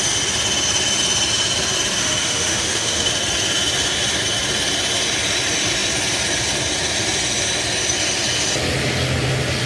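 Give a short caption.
Turboprop airliner engines running on an airport apron.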